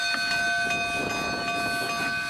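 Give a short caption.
Narrow-gauge K-36 steam locomotive hissing steam with a steady ringing note and slow, irregular chuffs as it works past.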